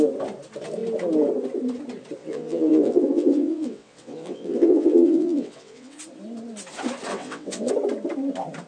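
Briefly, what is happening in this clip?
Domestic pigeons cooing, a steady run of repeated, overlapping low coos.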